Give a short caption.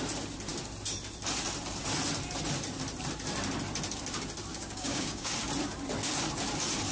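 Fishing boat's engine running with a steady drone under wind and sea spray, broken by frequent irregular knocks and slaps as tuna are jerked aboard on poles and hit the deck.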